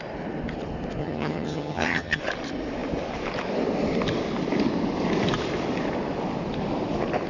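Sea surf rushing and breaking against coastal rocks, a steady noise that grows louder in the second half, with a few sharp knocks about two seconds in.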